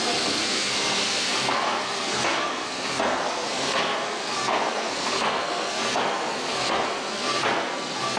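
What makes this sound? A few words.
forging hammer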